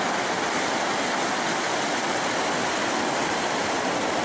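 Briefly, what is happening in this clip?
Whitewater rapids and low cascades of a river in high flow, rushing steadily.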